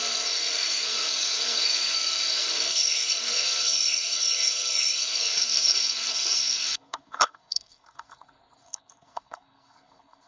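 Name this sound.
sandpaper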